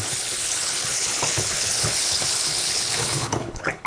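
Kitchen faucet running into a stainless steel sink: a steady hiss of water that dies away near the end, followed by a few light clicks.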